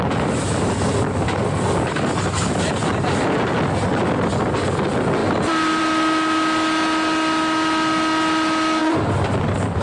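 Loud rushing noise of a train running at speed, then a locomotive horn sounds one long steady blast of about three and a half seconds, beginning about five and a half seconds in and cutting off sharply.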